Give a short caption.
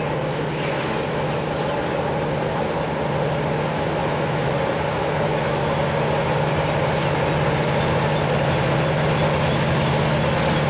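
A CN freight train led by diesel locomotive 5690 approaching, its engine running with a steady drone that grows louder.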